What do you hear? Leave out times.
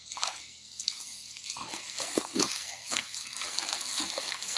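Irregular rustling and crunching of rubber-booted footsteps in grass, along with a woven plastic fertilizer sack being handled and carried.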